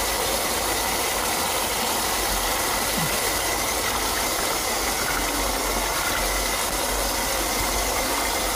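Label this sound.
water tap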